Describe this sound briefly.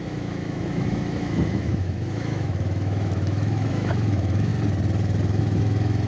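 Motorcycle engine running as it rides along a rough village lane.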